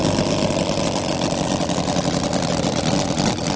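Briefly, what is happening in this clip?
Scale V16 engine of a 1:3-size Auto Union Type C replica running, a sixteen-cylinder single-overhead-cam engine without a supercharger.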